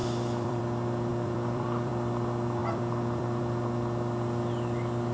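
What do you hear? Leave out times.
A steady low hum runs throughout, with a few faint, scattered goose honks over it.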